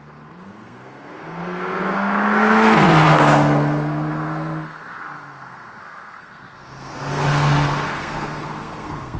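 VW Golf GTI Mk6's turbocharged 2.0-litre four-cylinder accelerating hard, its pitch climbing and then dropping sharply with an upshift about three and a half seconds in. A second, shorter swell of engine and exhaust comes around seven and a half seconds in as the car drives up the road, the sound echoing off the rock walls.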